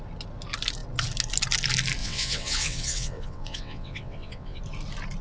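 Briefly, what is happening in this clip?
Close-up chewing and biting into a chicken shawarma wrap, with crunching and wet mouth sounds.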